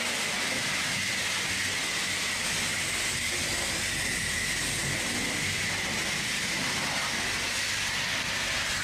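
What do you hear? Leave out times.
High-pressure car wash wand spraying water onto a car: a steady loud hiss of the jet and spatter, with a low hum underneath.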